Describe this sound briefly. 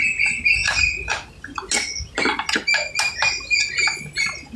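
Small birds chirping repeatedly with short rising and falling calls, and a few sharp clicks from handling a chainsaw and parts on the workbench.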